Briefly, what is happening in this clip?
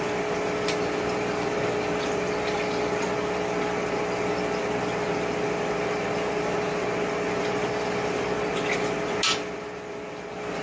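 Aquarium air pump and filter running, a steady hum over bubbling water.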